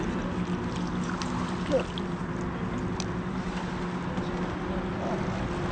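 Steady engine hum, a motor running at an even speed with a low rumble underneath.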